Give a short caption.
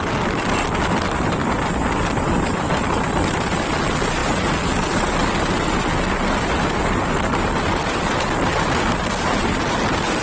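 Steady wind noise buffeting the microphone of a motorcycle cruising at highway speed, with engine and tyre noise mixed in underneath.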